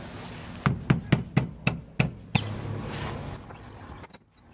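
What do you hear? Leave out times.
Hammer blows on a metal drift rod, tapping a new metal dust cap onto a 1997 Honda Civic rear wheel hub: several bursts of sharp metallic taps in quick succession.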